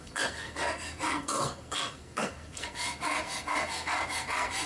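A woman imitating a dog panting, in breathy puffs: spaced out at first, then quicker, about four breaths a second, from around three seconds in.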